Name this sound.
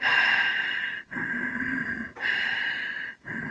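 breathing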